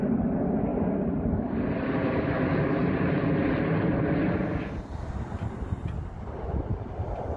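A formation of Snowbirds CT-114 Tutor jet trainers flying overhead, a loud steady jet rumble that drops off about four and a half seconds in as the formation pulls away.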